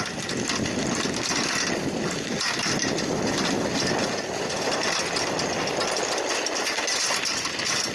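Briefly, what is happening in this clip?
Bicycle tyres crunching over a gravel and sand path, with many small crackles and clicks.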